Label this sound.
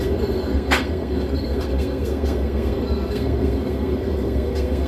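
machine rumble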